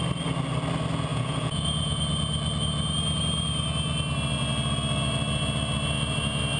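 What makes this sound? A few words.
quadcopter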